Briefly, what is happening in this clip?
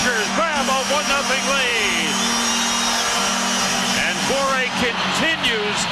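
Arena goal horn blaring steadily over a cheering, whooping crowd, the horn signalling a home-team goal.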